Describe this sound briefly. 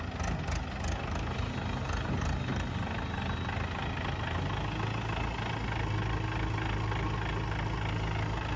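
Mahindra 475 DI tractor's four-cylinder diesel engine running close by, with some rattling early on as it moves.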